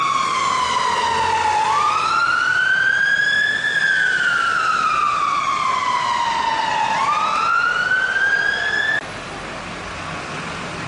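London Fire Brigade Mercedes-Benz Atego fire engine siren sounding a slow wail that rises and falls about every five to six seconds. It cuts off suddenly about nine seconds in, leaving the truck's engine running underneath.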